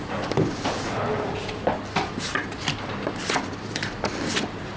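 Playing cards dealt one by one from a deck onto a felt table: a string of short, irregular snaps and light slides as each card is drawn off and laid down.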